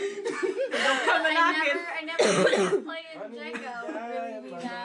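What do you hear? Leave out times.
People laughing hard, with coughing breaking into the laughter.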